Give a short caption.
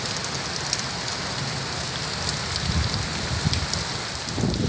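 Heavy rain pouring steadily onto the ground.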